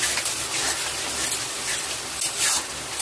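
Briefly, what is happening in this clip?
Metal spatula stirring thick chilli chicken gravy in a metal kadai, with irregular scrapes and clinks against the pan.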